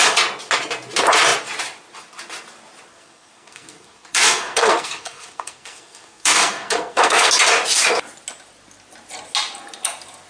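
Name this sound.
hammer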